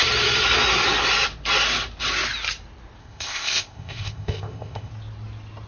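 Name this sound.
power drill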